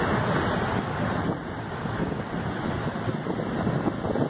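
Floodwater rushing and churning as a locomotive ploughs through it along submerged tracks, pushing a bow wave ahead of it: a steady noisy wash.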